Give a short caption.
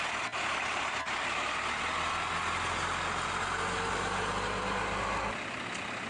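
A military truck's diesel engine running close by.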